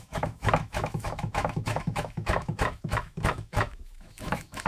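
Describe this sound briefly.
Large cleaver chopping raw bull heart into mince on a wooden board.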